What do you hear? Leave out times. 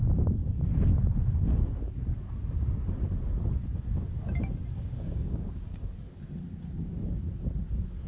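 Wind buffeting the microphone.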